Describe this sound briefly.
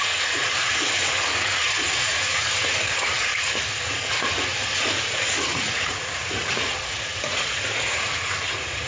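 Chicken pieces and spice masala sizzling in hot oil in a metal pot, stirred with a metal ladle that scrapes and clicks against the pot now and then. This is the masala being fried (bhuna) with the chicken.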